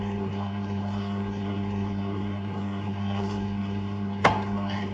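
Steady low hum, with one short sharp knock about four and a half seconds in.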